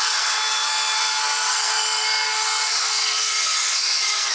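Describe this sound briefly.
Handheld router running at full speed, cutting a profile along the edge of a wooden board, a high whine over a steady hiss.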